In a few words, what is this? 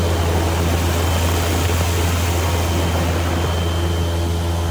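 airboat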